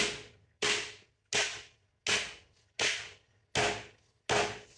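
A metal baking tray of piped macaron shells being banged down flat on a worktop: seven sharp bangs at an even beat, about two thirds of a second apart, each with a brief metallic ring. Rapping the tray like this knocks air bubbles out of the shells before they rest and bake.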